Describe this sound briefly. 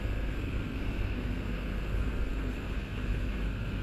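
Steady drone of a microlight's engine and propeller in cruise flight, with airflow noise, heard from inside the cockpit.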